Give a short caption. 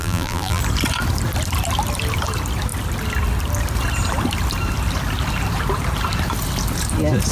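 Shallow river water trickling steadily over a pebble bed, with a few brief louder sounds breaking in.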